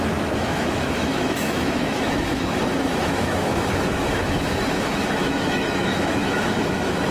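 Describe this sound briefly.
A freight train of empty aluminum ingot flatcars rolling past at close range: a steady rumble of steel wheels on the rails with a clickety-clack as the trucks pass.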